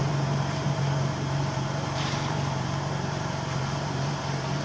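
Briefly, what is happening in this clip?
Paver-block vibrator table running with a steady low hum as plastic moulds of wet concrete shake on its steel top, with a few sharp knocks now and then.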